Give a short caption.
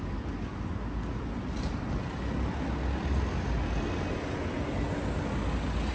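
Street traffic: a steady rumble of car engines and tyres.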